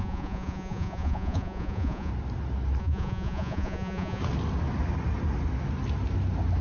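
Street traffic: cars passing with a steady low rumble.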